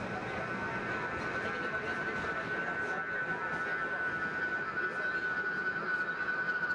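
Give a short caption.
Subway train running: the steady rumble and rattle of the car.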